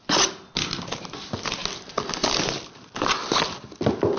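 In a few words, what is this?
card pack wrapper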